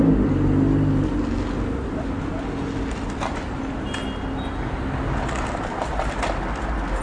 Woodward Ave, Ridgewood, NY, USA - Early Afternoon in Ridgewood, Queens
Traffic sounds on the intersection between Woodward Ave and Cornelia St. in Ridgewood, Queens.
United States, March 2022